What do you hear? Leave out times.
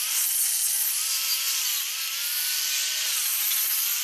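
Electric angle grinder with a 60-grit flap disc running and sanding the steel top of a welding table, lightly smoothing it after rough grinding of weld buildup. The motor's whine repeatedly dips and recovers as the disc is pressed on and eased off the metal.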